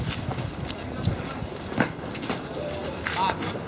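Boots of a group of recruits walking on hard ground: irregular footsteps, with voices in the background.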